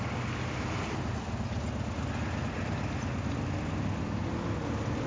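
Street traffic at an intersection: a motor vehicle's engine running close by, giving a steady low rumble, with a brief higher engine tone near the end.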